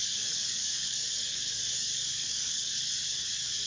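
Steady, high-pitched drone of an insect chorus in forest, unbroken throughout.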